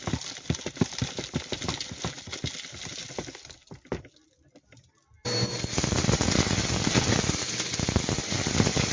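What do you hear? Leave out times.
Bagless upright vacuum sucking up a glittery mix of beads, sequins and grit.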